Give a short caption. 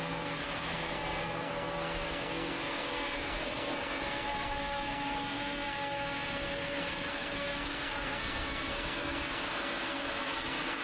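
Claas Jaguar 940 forage harvester chopping grass: a heavy diesel engine and the chopping and blowing gear running steadily under load.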